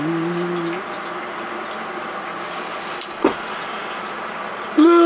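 A man singing long wordless held notes. One note dips slightly and stops about a second in. After a quieter stretch with a faint hiss and two small clicks, a loud new note starts near the end and is held steady.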